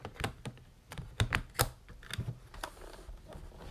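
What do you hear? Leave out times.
Sharp plastic clicks and knocks as a battery pack is pushed into a Sony Vaio laptop's battery bay and latched.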